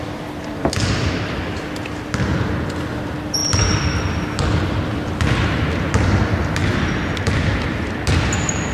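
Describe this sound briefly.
A basketball being dribbled on a hardwood court, each bounce a sharp knock with an echo from the big, almost empty hall, with a few short sneaker squeaks on the floor.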